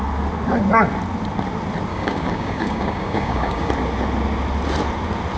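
A dog gives one short bark about half a second in, over a steady low rumble. A few faint clicks follow later.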